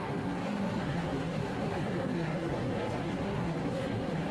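Steady hum of an Airbus A321-211's cabin air-conditioning and ventilation while it is parked at the gate, heard inside the passenger cabin, with faint voices under it.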